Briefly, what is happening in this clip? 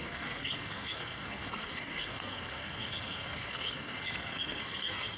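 A steady, high-pitched insect drone with many short bird chirps scattered through it.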